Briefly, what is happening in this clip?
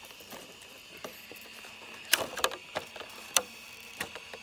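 Hands handling an RC buggy's plastic body and chassis: scattered clicks and taps.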